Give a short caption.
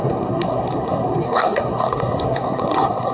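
Foil wrapper of a trading-card booster pack crinkling faintly as it is picked at and torn open.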